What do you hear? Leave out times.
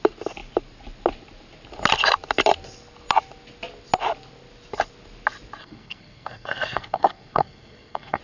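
Irregular clicks, taps and short rattles of a blowgun and its plastic darts being handled.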